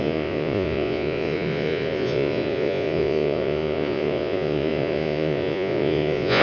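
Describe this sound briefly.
Steady whir of a coal forge's air blower.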